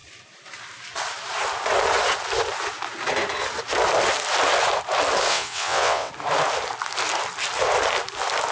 Walking Raincoat Cloth Layer
This is a Foley raincoat layer for matching footsteps.
During the first half of this file, Character walks at medium speed then accelerates slightly and his walking becomes a bit unstable. There's a bit of performed breathing at the end.
Sennheiser 416 into Neve Portico preamp, Reaper.
raincoat, layer, foley, cloth, footsteps, recording